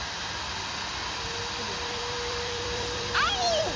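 Hair dryer and handheld cordless vacuum cleaner running together, a steady rushing noise. About a second in, a steady motor whine joins it, and near the end a woman cries out as the vacuum nozzle is held to her hair.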